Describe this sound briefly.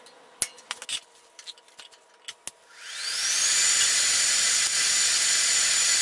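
Metal shop work.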